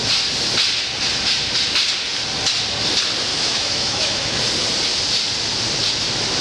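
Dried bay laurel branches being beaten on threshing tables to strip off their leaves: dry leaves rustling and crackling with irregular knocks, over a steady hiss.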